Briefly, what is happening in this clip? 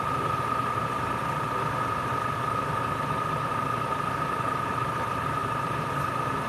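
Small electric motor of an airbrush painting setup running with a steady hum and a high whine.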